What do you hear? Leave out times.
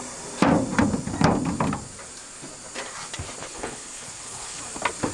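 Honeycomb frames being uncapped by hand: knives scraping wax cappings off the comb and knocking against the wooden frames and the plastic bucket.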